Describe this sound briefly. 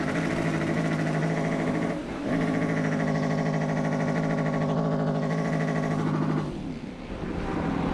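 Motorcycle engine pulling hard at high, steady revs while riding. There are brief drops in revs several times, where the throttle is closed or a gear is changed.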